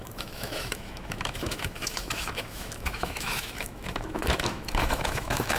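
A white paper cake box being unfolded and opened by hand: light crinkling and rustling of the paper, with scattered small taps that get busier in the second half.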